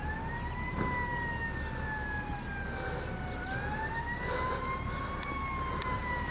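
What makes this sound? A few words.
siren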